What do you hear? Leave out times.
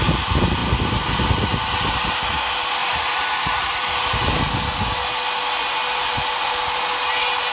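DeWalt trim router on a homemade gantry CNC machine spinning at high speed with a steady high whine, its bit engraving the outline of an instrument panel cutout into a test sheet.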